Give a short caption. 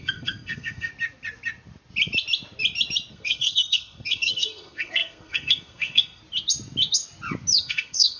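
Long-tailed shrike singing loudly in a fast, varied run of phrases.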